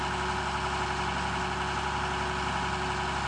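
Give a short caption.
Engine of a truck-mounted water-well drilling rig running loudly and steadily.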